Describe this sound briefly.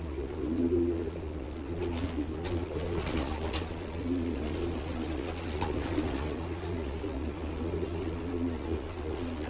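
Racing pigeons cooing continuously in the loft, many overlapping low warbling coos, over a steady low hum.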